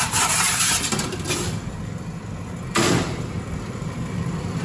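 Metal pizza peel scraping across the metal deck of a pizza oven as a baguette sandwich is pushed in, over a steady low hum from the running oven. A single sharp metallic clank about three seconds in.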